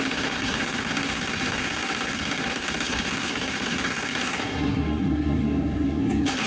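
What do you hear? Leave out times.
Hydraulic post driver on a mini excavator's boom hammering rapidly and steadily on a wooden fence post, driving it into wet clay soil.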